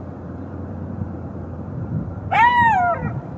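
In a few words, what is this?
jackal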